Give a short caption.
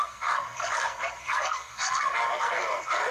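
A pack of hunting dogs barking excitedly, many overlapping barks in quick succession.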